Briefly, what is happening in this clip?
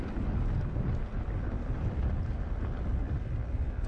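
Steady wind rush on a ride-mounted camera's microphone while mountain biking, with low rumble from the bike rolling over the trail.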